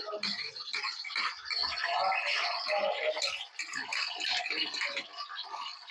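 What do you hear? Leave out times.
Ginger-garlic paste sizzling and crackling in hot oil in a kadhai. A wooden spatula stirring it gives several sharp knocks and scrapes against the pan.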